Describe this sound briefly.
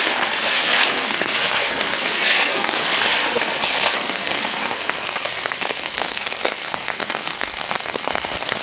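Muddy floodwater rushing over a road and into orchards.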